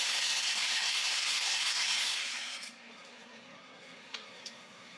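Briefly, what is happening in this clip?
A handheld power tool run in bursts.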